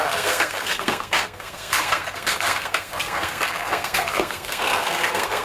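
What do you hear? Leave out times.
Latex modelling balloons squeaking and rubbing against each other as a long balloon is twisted and wrapped onto a balloon figure.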